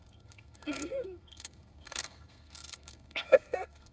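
Small dog, a Yorkshire terrier, biting and chewing a crisp ice cream cone: a few sharp crunches, roughly one every half second.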